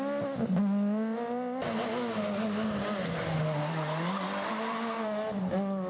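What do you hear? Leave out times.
Rally car engines revved hard, their pitch climbing and dropping again and again through gear changes and lifts off the throttle, with tyres skidding. The sound jumps between several cars at edits.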